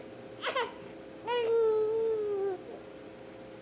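Young baby vocalizing: a short falling cry just under a second in, then one drawn-out fussing wail lasting about a second, sliding slightly down in pitch. The baby is straining on its back while trying to roll over.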